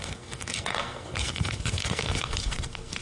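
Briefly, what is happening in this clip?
Clear plastic parts bag from a valve repair kit crinkling as it is handled, in a dense run of irregular crackles.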